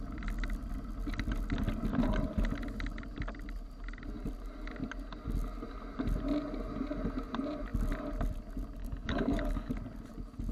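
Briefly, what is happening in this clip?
Mountain bike ridden over a dirt forest trail, heard from a camera carried along on the ride: continuous tyre-on-dirt noise and frame rattle, with frequent knocks and clatters as the bike goes over bumps.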